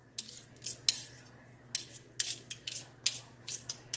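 Metal spoons clinking and scraping against a ceramic bowl and against each other as thick biscuit batter is scooped out, in short irregular strokes every half second or so. A faint steady low hum sits underneath.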